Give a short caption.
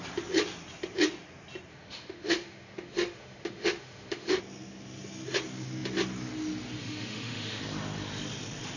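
Mini electric wire-rope hoist jogged in short bursts from its pendant control.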